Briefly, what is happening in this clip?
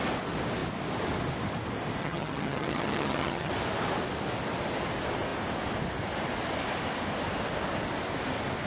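Lake Superior waves breaking and splashing over a rocky shoreline, a steady rush of surf. Strong wind buffets the microphone throughout.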